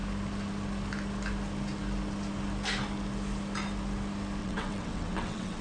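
Tomato sauce simmering and sizzling in a stainless steel pot on a gas stove, with scattered small pops and ticks, the sharpest about two and a half seconds in, over a steady low hum.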